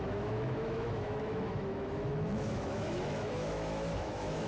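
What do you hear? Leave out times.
Drift cars sliding through a road tunnel.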